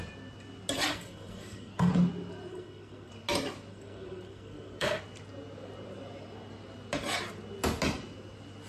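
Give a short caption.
Metal serving spoon scooping braised beef from a frying pan, knocking and scraping against the pan and the ceramic plates.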